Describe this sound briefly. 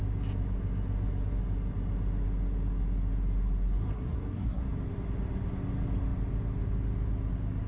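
Diesel semi tractor running bobtail, heard from inside the cab: a steady engine rumble whose note changes a few times as it drives, with a couple of short sharp clicks or rattles.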